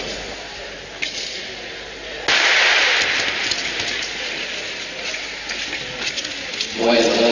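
Starter's pistol fired once to start a short-track speed skating race, a sharp crack that echoes around the ice rink, followed by crowd noise.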